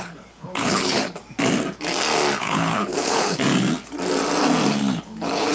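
A man blowing raspberries: about half a dozen loud, wet, buzzing lip trills in quick succession.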